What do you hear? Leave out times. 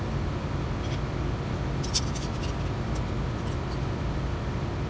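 Hands handling compass plane parts on a workbench: faint scrapes and clicks over a low steady hum.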